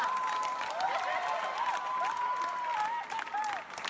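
Audience applauding and cheering, with long wavering calls and hoots carried over dense clapping; the calls die away near the end.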